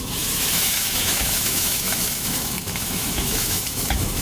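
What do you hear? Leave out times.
A steel ladle scraping and knocking in a wok as shredded cabbage, capsicum and carrot are stir-fried, sizzling.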